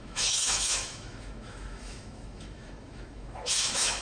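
Sharp hissing exhalations of a boxer throwing quick punches: one short burst about half a second in and another near the end.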